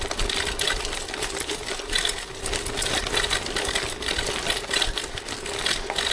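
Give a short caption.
Bicycle ridden over a bumpy gravel and grass track: tyres crunching and the bike rattling over stones, under a steady mechanical whine.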